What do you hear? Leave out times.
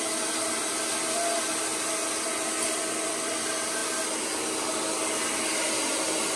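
Handheld hair dryer blowing.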